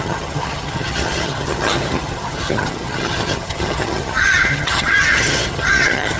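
A crow cawing: a run of four calls, about one every two-thirds of a second, starting about four seconds in.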